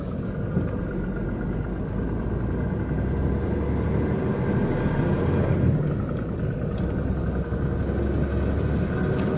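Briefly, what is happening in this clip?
Diesel engine and road rumble of a MAN concrete mixer truck heard from inside the cab as it pulls away from a junction and gathers speed, growing gradually louder.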